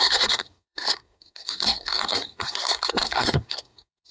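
Printed plastic lollipop wrapper crinkling and tearing as it is peeled off by hand, in several runs of crackles with short pauses between them.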